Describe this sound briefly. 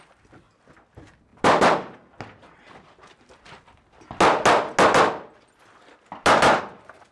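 Handgun fired in rapid practical-shooting strings: well over a dozen shots in pairs and quick runs.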